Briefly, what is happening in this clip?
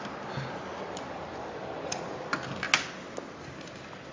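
Scattered clicks, taps and light rattles of an Asus PN61 mini PC's motherboard and metal case being worked loose by hand, with a few sharper clicks.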